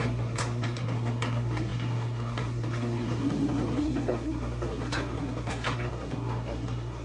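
A thin clear plastic chocolate mould being handled and flexed on a tabletop to release a chocolate heart: scattered light clicks and ticks at irregular intervals over a steady low hum.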